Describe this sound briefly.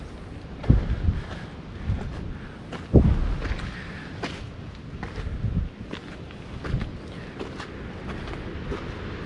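A hiker's footsteps on a dirt trail covered in dry leaves and stones.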